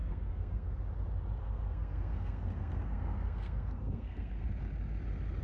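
Road traffic noise: a steady low rumble.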